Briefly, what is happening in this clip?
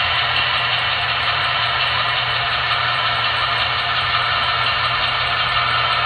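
Sound decoder in a model DSB class My diesel locomotive playing a diesel engine running steadily while the model rolls slowly, heard through its small onboard speaker. A light, rapid, even ticking runs through it.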